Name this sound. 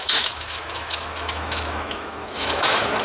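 broken glass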